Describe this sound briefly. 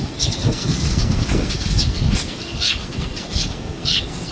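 Many small birds chirping in short, rapid calls throughout, over a steady low rumble.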